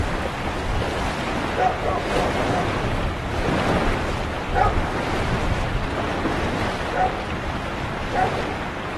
Soundscapes > Nature
Ambient recording in a lake shore. Medium wind. Some seagulls and dogs might be heard.